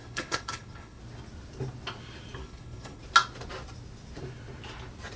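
Scattered light clicks and knocks from a heavy-duty guillotine paper cutter as its presser foot (paper clamp) is wound back up and the cut pads are handled, with one sharper click about three and a half seconds in.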